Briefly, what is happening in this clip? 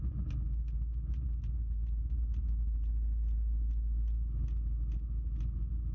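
Helicopter in flight heard from inside the cabin: a loud steady rumble of engine and rotor.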